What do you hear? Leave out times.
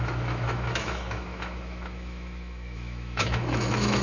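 Metal lathe running under power feed on a screw-cutting pass, its gear train humming with fine, regular ticking.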